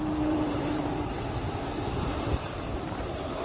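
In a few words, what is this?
jet aircraft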